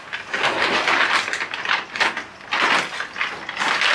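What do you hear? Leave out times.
Cat in the Bag toy running: its small electric motor and plastic gearbox whirring and clattering in rapid, uneven bursts as the bag jerks about.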